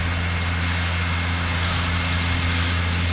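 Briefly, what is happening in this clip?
New Holland T6050 tractor engine running steadily under load while pulling a Kuhn BFP 3135 round baler-wrapper through the swath.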